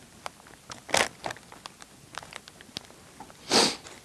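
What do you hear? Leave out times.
Takis rolled tortilla chips crunching as they are eaten, mixed with the crinkle of the foil chip bag as a hand reaches in. The sounds come in irregular snaps and rustles.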